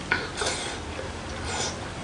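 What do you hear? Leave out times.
Close-up eating sounds: chewing and mouth smacks, with a few sharp clicks of chopsticks on a plate, over a steady low hum.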